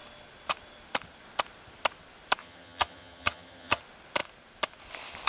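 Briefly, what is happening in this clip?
Gloved hand tapping on an aluminium shovel blade laid on top of an isolated snow column during an extended column test. A few faint taps come first.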